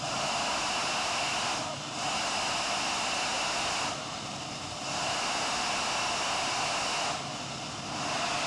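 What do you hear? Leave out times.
Pressurised gas jetting out of a leaking underground crude-oil pipeline through a hole in the ground.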